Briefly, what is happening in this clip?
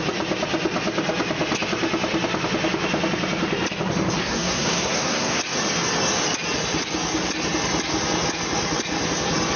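Steam traction engine running and driving a sawmill through a long flat belt: rapid, even exhaust chuffs, with a steady high hiss through about the first two-thirds.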